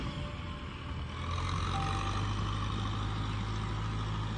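Kubota tractor's diesel engine running steadily while the tractor pushes mud with its front blade through a flooded paddy.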